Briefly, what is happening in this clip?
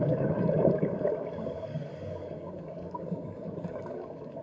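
Scuba diver breathing through a regulator underwater.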